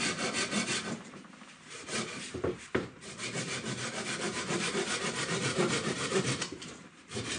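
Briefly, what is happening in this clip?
Knife blade scraping bark off a wooden branch in quick, steady, repeated strokes.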